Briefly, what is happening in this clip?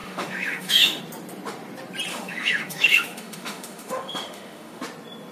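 Cockatiels giving short chirps and squawks, with the splashing and scrabbling of a cockatiel bathing in a shallow plastic tub of water, dipping its head in.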